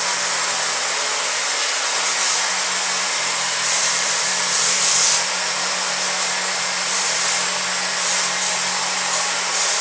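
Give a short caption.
Small 1.5-volt DC motors and fans of a homemade four-motor hovercraft running steadily with a high whirring whine. They are over-driven from a 3.7-volt LiPo, which makes them overheat. A few brief louder surges come.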